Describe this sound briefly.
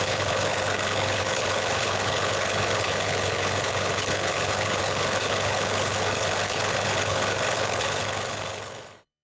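Steady hiss with scattered crackling clicks, like an old-film or worn-record crackle effect.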